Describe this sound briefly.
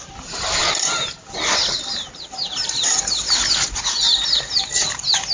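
Chickens clucking on and off, mixed with short knocks and scrapes.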